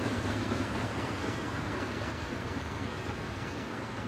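Union Pacific freight train rolling past: a steady rumble and rattle of freight cars' wheels on the rails, with the low drone of the diesel locomotives slowly fading as they pull away.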